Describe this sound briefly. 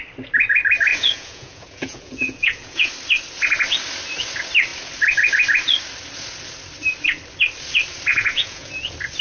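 Small birds chirping: short high calls and quick runs of three or four notes, repeating again and again.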